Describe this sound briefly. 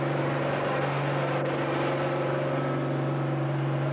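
International Harvester diesel farm tractor engine running hard and steady under load in a stock tractor pull.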